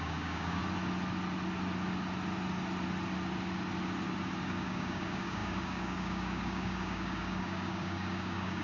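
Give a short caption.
Heavy diesel earthmoving machinery running loudly.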